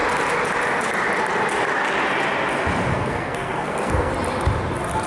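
Table tennis balls clicking off bats and tabletops in quick irregular taps, with several rallies overlapping, over a steady hum of voices in a large, echoing sports hall.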